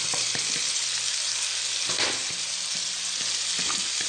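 Chopped onion and salt cod sizzling in olive oil in an electric skillet, a steady frying hiss, with a few light clicks of a plastic spatula against the bowl and pan as the desalted, shredded cod is tipped in; the sharpest click comes about two seconds in.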